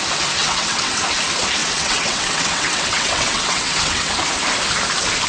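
Steady hiss of falling water, like rain, with scattered faint drop ticks.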